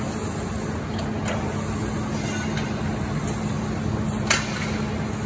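Steady mechanical hum under two sharp knocks of gear or equipment, the louder about four and a half seconds in.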